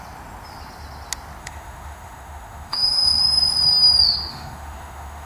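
A sheepdog handler's whistle gives one long, steady, high blast about two and a half seconds in. It lasts about a second and a half and dips slightly in pitch at the end: a command to the working dog.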